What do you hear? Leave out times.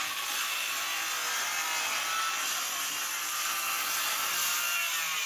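Corded circular saw cutting OSB roof sheathing, its whine dipping and rising as the blade loads.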